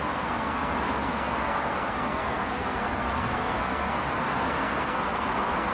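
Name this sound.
electric train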